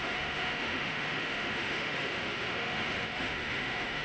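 Motorboat under way: the engine running and the wake churning behind the stern, a loud steady rush with a low steady hum underneath.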